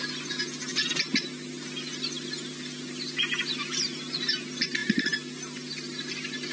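Birds chirping and calling, many short high chirps and quick scratchy bursts scattered throughout, over a steady low hum.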